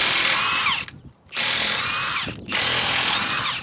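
Cordless impact wrench taking the lug nuts off a car's front wheel, in three runs of about a second each. At the end of each run the motor's whine falls away as it stops.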